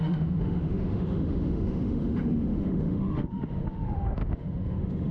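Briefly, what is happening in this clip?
Bolliger & Mabillard hyper coaster train running its course at speed: a steady roar of wheels on steel track mixed with wind blasting the microphone.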